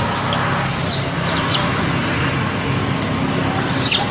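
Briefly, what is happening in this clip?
Baby macaque giving short, high-pitched squealing cries.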